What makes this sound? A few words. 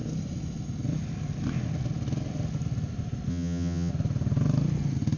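car engine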